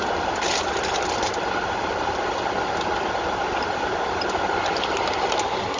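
Steady hum and hiss of a running car heard inside the cabin, with a few faint clicks from chewing a donut about a second in and again near the end.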